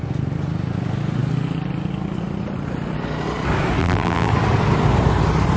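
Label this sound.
motorcycle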